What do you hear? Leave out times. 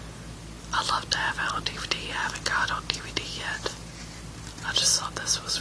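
A woman whispering in short phrases with brief pauses, too breathy for the speech recogniser to write down.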